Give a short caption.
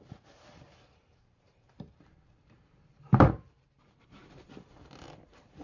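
A wooden wire soap cutter and a soap loaf being handled: soft rubbing and rustling.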